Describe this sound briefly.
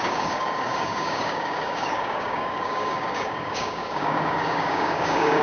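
Semi-trailer truck running: a steady hiss with a steady whine through it and scattered clicks and knocks.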